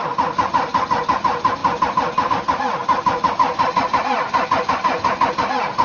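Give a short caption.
Toyota Mark II diesel engine being cranked over by the starter in a −35 °C cold start after three rounds of glow-plug heating.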